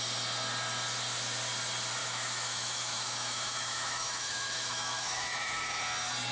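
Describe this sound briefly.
Table saw running as a board is fed along the fence past the blade, trimming its edge straight and square for joining.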